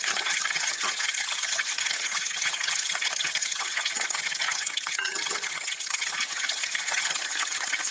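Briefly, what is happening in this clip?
Water gushing steadily, a continuous rushing hiss like a tap or a pour filling a vessel.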